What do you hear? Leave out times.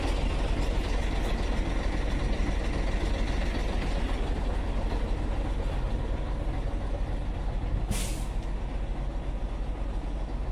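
Old Scania truck's diesel engine running as it pulls a long trailer at low speed, gradually getting quieter.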